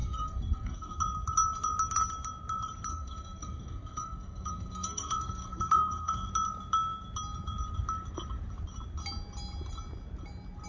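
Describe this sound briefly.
A bell worn by a feeding sheep, clinking again and again as the animal moves its head at the feed tub.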